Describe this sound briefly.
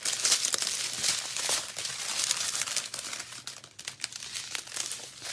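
Small plastic zip-top bags of diamond painting drills crinkling and rustling as a strip of them is handled, with many small clicks.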